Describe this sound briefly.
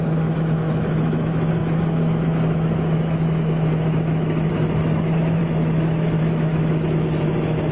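Sakpattana KM-D No.2 combine harvester running while harvesting rice: its 220 hp turbo diesel engine and threshing machinery give a loud, steady hum.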